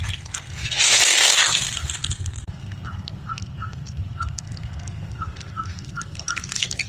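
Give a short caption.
Small birds chirping.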